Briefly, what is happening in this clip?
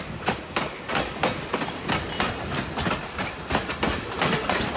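Steam-hauled passenger train, its wheels clacking over rail joints as it rolls along.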